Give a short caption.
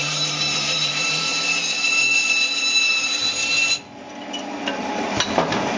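Benchtop bandsaw cutting a thin wooden board.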